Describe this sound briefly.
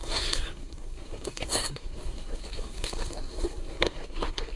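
Close-miked crunching and chewing of crispy deep-fried chicken batter, with crackling as the battered pieces are torn apart by hand. The crunches come irregularly.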